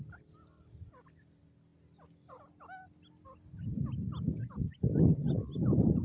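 Young francolin chicks peeping: many short, quick, upward-sliding chirps, thicker in the second half. From about three and a half seconds in, a louder, rough low rumbling noise comes in under the peeps and stays to the end.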